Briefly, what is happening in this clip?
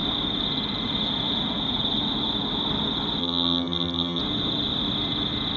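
Horn of an approaching Pacific National NR-class diesel locomotive.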